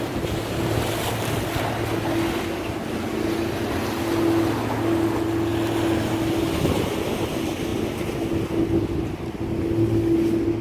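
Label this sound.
waves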